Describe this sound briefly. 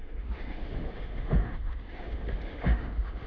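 Seawater splashing and rushing along a surfboard's rail close to a board-mounted action camera as the board paddles into and runs with a wave, with many short splashes over a steady low rumble.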